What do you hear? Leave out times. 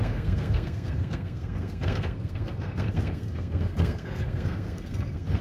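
Wooden heritage tram car running along its track, heard from inside the car: a steady low rumble of wheels and running gear, with scattered clicks and rattles.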